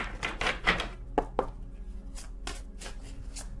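A deck of tarot cards being shuffled by hand: an irregular run of quick clicks and slaps of card against card.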